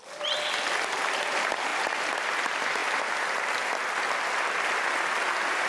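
Audience applause starts out of near silence and within about a second swells to steady, dense clapping.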